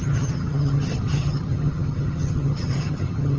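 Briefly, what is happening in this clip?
Ink brush pen tip drawing faintly across IKEA MÅLA drawing paper in a few short, soft strokes, over a low steady room hum.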